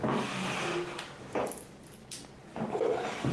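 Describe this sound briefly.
Plastic LEGO bricks clattering and clicking as they are handled and sorted through, in irregular bursts.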